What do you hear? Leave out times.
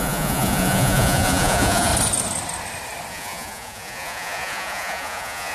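Class 40 diesel-electric locomotive 40145 approaching and passing at speed.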